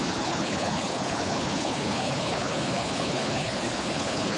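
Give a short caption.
Steady rush of a small waterfall pouring down a rocky bank.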